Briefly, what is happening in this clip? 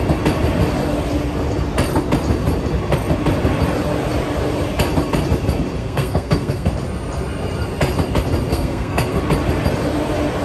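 Vande Bharat Express electric train set pulling out, its coaches rolling past close by with wheels clicking in a quick, repeated clatter over the rail joints above a low rumble.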